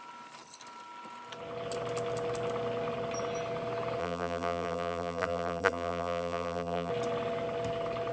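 Bridgeport vertical milling machine running during reaming, a steady machine hum with a whine in it that comes in louder about one and a half seconds in and holds. A few light clicks are heard over it.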